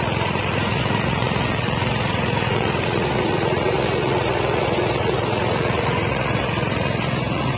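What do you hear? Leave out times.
Carlton mini rice milling machine driven by a small 6.5 hp engine, running steadily under load as it mills paddy into rice.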